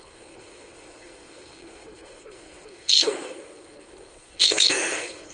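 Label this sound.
chirps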